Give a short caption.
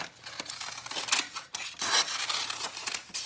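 Scissors cutting paper, with the sheet rustling and crinkling as it is handled: irregular snips and crackles.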